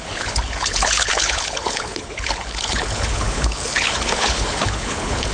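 Wind buffeting the microphone with a steady low rumble, over splashing from a hooked carp thrashing at the water's surface as it is played close to the bank.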